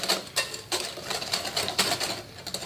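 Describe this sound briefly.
Hand whisk beating egg and sugar in a glass bowl, clicking and scraping rapidly against the glass, with a few brief pauses in the rhythm.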